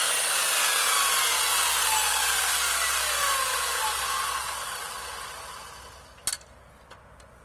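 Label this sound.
circular saw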